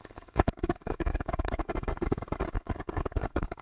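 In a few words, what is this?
soundtrack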